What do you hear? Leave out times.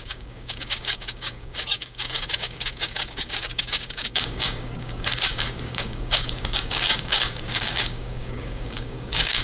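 MGC 6x6 speedcube being turned quickly in the hands.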